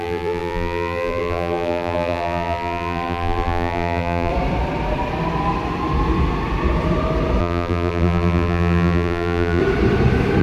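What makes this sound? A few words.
subway train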